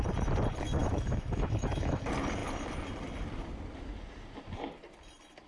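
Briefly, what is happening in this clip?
Wind rushing over the microphone, with the crunch and rattle of a gravel bike on a bumpy dirt singletrack.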